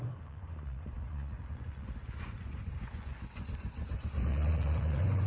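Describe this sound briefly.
A 1931 Chevrolet hot rod's engine running as the car rolls by.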